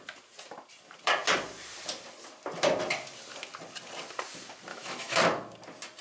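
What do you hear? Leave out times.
Repeated clicks and knocks of a washer's plastic control-board housing being handled.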